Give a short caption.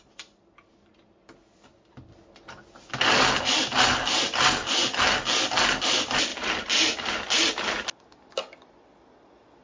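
Hand-powered pull-cord food chopper worked with rapid repeated pulls, its blades spinning and chopping peeled garlic cloves in the plastic bowl.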